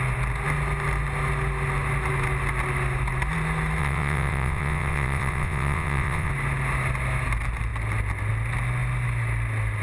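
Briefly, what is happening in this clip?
A vehicle engine at a steady cruise, with wind buffeting the microphone.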